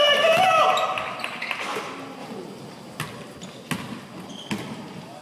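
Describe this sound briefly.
Basketballs bouncing on a hardwood gym floor, a run of sharp knocks echoing in a large hall.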